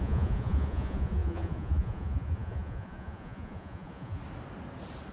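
R46 subway train braking to a stop at an elevated platform: the low rumble of the wheels fades over the first couple of seconds. A short hiss of released air comes near the end as the train halts.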